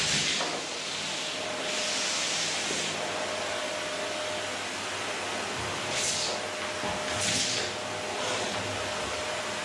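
Electrolux canister vacuum cleaner running steadily with a constant motor whine, its nozzle worked over a wooden floor; the hiss of the airflow swells briefly several times.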